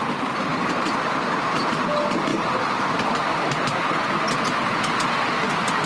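7.25-inch gauge miniature railway train running, heard from aboard an open passenger carriage: a steady rumble of wheels on rail, with scattered light clicks that come more often in the second half.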